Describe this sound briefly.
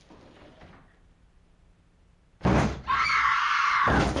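A sound-only horror jump-scare: a stretch of near-dead silence.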